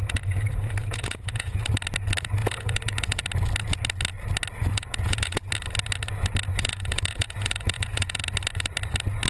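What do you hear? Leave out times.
A bike-mounted camera's microphone on a bicycle ride over a bumpy sand trail: a loud, steady low rumble of wind buffeting and tyre noise, with constant rattling and knocking from the bumps.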